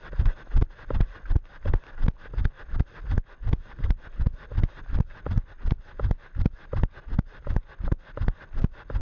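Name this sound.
footsteps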